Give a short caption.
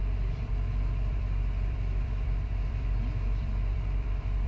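Diesel engine of a construction machine running steadily at a constant speed, a low drone heard from inside the machine's cab.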